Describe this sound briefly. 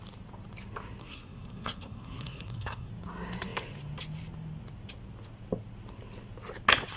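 Pages of a small paperback guidebook being turned by hand: scattered soft paper rustles and flicks.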